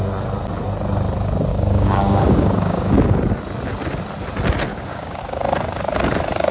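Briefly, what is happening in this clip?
Maryland State Police AW139 twin-turbine helicopter running on the ground with its rotor turning: a steady rotor throb under a high turbine whine that rises slightly.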